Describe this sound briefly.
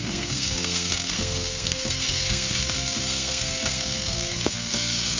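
Chopped onion frying in hot oil in a pan, sizzling steadily, with occasional stirring and the click of a spatula.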